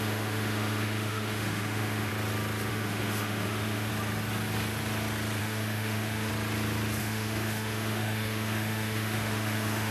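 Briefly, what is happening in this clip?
A hot-air balloon's petrol-engine inflator fan running steadily at constant speed.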